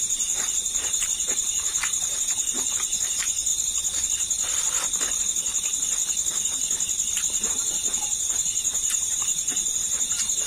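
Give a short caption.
Crickets trilling in a steady high-pitched chorus, with soft, irregular clicks and crunches of close-up chewing on fried silkworms.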